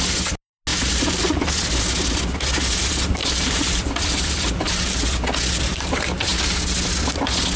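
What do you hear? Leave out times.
A small piece of foam sponge being rubbed and dabbed on cardstock and an ink pad to blend green ink.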